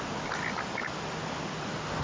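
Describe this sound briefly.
Ducks quacking: scattered short, soft calls.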